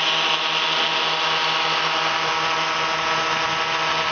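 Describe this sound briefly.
Propeller motors of a remote-control blimp, heard close up from the blimp itself, running with a steady drone.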